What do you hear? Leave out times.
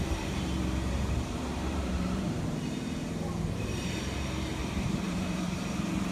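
Motor vehicle engines running in street traffic, with a low engine drone that shifts in pitch.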